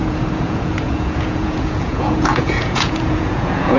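Outdoor background: a steady low rumble with a faint steady hum, and a few light clicks about two and a half to three seconds in.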